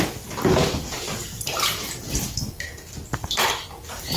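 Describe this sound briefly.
Water sloshing and splashing in a plastic storage tub as hands stir it and push floating toys and a plastic container about. The splashes come irregularly, a few louder ones spread through the sloshing.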